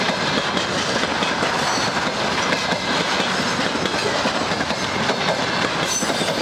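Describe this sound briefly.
Container flat wagons of a long freight train rolling past close by: the steady rumble and rattle of many steel wheels running over the rails, with a few brief high-pitched squeaks mid-way through.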